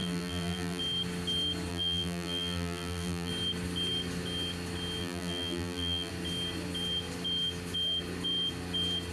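Self-serve car wash bay's control panel beeping, about two short high beeps a second for some ten seconds, warning that the paid wash time is running out, over a steady machine hum.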